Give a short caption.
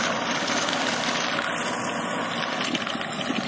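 Mahindra Arjun Nova 605 DI-i tractor's four-cylinder diesel engine running under load while driving a Maschio rotary tiller through dry soil. The sound fades as the tractor moves away across the field.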